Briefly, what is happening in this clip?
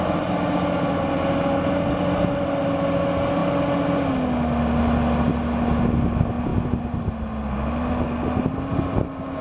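John Deere 8400 tractor's six-cylinder turbo-diesel engine running steadily.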